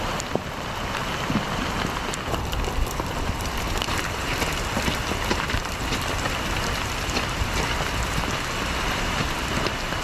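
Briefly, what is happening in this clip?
Steady rain falling through the forest, with scattered drops ticking sharply close by.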